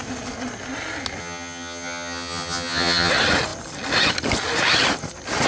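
Electric RC rock crawler's motor and geared drivetrain whirring as it crawls over rock, a low wavering whine at first, then louder short bursts of whirring from about three seconds in as the throttle is blipped over a ledge.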